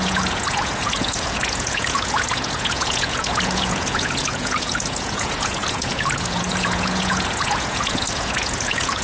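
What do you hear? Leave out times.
Water trickling and babbling steadily, dotted with many small drips and splashes.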